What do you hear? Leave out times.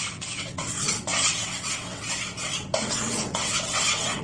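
Metal spoon stirring quickly around a stainless steel pot of hot milk and starch, scraping the pot's bottom and sides as the cream thickens. A steady low hum runs underneath.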